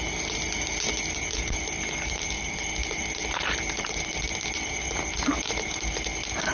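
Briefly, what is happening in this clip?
Charcoal fire crackling and popping under a whole fish grilling in a wire basket.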